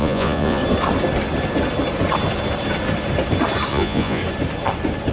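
Steady mechanical drone with rushing water from the motor pump draining the paddy channel, with a few faint clicks spread through it.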